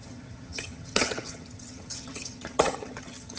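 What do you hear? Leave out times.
Pickleball rally.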